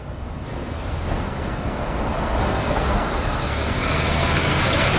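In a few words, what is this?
semi-truck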